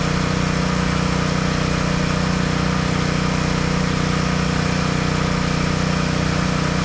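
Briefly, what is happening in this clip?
An engine running steadily at one constant speed, an even, unchanging hum.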